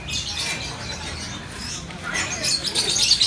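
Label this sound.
lovebird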